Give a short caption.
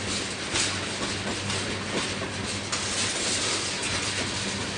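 Railroad oil tank cars rolling past in a long steady procession, their steel wheels clicking over rail joints over a continuous low rumble.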